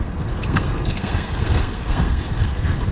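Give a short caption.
Road traffic heard from a bicycle-mounted GoPro while riding: a steady low rumble with many short clicks and rattles.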